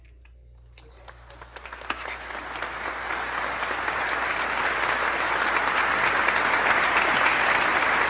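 Applause: many hands clapping, building up over the first few seconds, holding loud, then starting to fade near the end.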